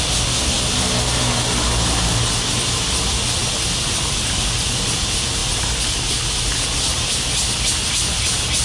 淡水海關碼頭, New Taipei City - Facing the river
At the quayside, Cicadas cry, The sound of the river, Traffic Sound
Zoom H2n MS+XY
New Taipei City, Taiwan